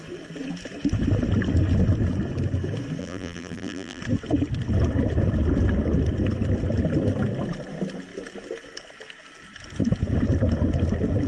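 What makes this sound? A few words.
scuba bubbles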